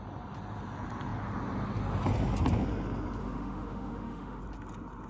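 A road vehicle driving past close by: its engine and tyre noise swells to a peak a little under two and a half seconds in, then fades away.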